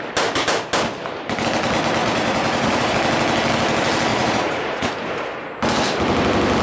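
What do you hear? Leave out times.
Many machine guns on a firing line shooting at once: overlapping bursts and long strings of automatic fire, almost without a break.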